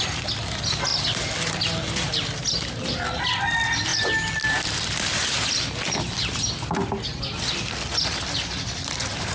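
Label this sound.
birds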